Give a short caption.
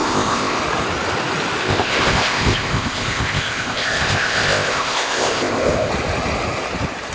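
Water rushing and splashing along the hull of a Beneteau First 36.7 sailing yacht surfing downwind at speed, mixed with wind buffeting the microphone.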